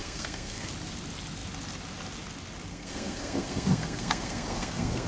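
Storm noise aboard a yacht at anchor in gale-force wind: steady rain and a deep rumble that builds about three seconds in, over the boat's engine running steadily to ease the load on the anchor.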